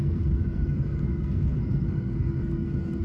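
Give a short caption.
Jet airliner engines heard from inside the cabin while the plane taxis on the ground.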